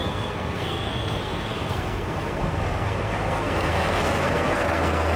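Steady rumbling vehicle noise with a low hum, growing louder over the last couple of seconds.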